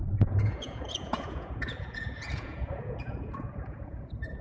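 Badminton rally: quick racket strikes on the shuttlecock mixed with sharp shoe squeaks on the court floor, scattered irregularly. A steady low hum cuts off shortly after the start.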